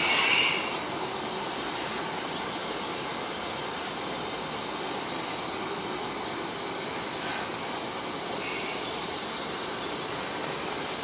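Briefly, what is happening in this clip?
Portable gas camping stove burner running under a kettle: a steady, even hiss. A few brief short sounds rise above it.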